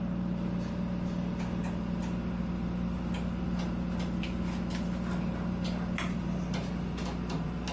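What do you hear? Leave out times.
Steady low machinery hum with a few fixed tones, dotted with faint clicks and taps.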